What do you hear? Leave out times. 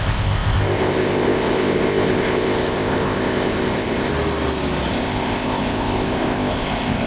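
TYM T654 compact tractor's diesel engine running steadily as its front loader works a grapple rake full of brush.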